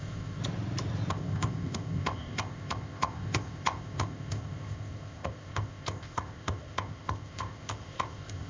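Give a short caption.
Steel cleaver chopping roast pork on a thick round wooden chopping block.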